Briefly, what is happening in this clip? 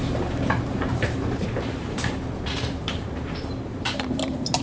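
Glass test tubes and glassware clinking, with liquid dripping, over a steady low room hum.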